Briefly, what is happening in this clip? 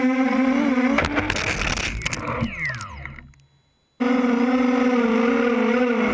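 QAV250 racing quadcopter's motors and propellers buzzing at a high pitch that wavers with the throttle, heard through its onboard camera.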